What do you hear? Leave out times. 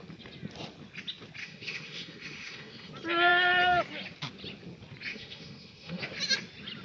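Herd of Korean black goats bleating.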